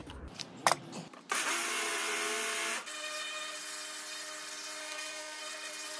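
Electric pressure washer switched on: a couple of clicks from its dial switch, then the motor and pump start about a second in and run steadily with a high whine over the hiss of the spray, stepping down a little in loudness about two and a half seconds in.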